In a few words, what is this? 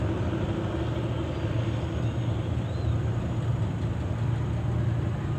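train horn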